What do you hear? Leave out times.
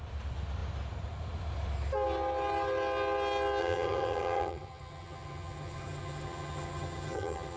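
Freight locomotive's multi-chime air horn sounding two long blasts, a short one and a long one, the standard grade-crossing warning pattern, over the low rumble of a passing double-stack container train. After the horn stops.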